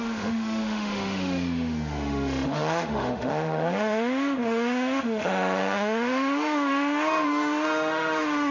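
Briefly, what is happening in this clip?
Rally car engines at full throttle, revving hard and shifting up through the gears.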